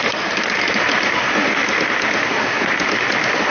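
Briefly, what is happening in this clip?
G gauge model train rolling past, its long passenger cars running close by on the track.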